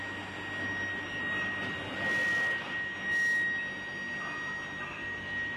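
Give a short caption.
Steady high-pitched whine and low hum from a running induction melting furnace and its power panel, over the general machinery noise of a foundry.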